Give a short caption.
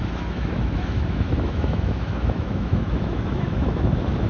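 Steady low rumbling wind noise on the microphone of a moving vehicle in rain.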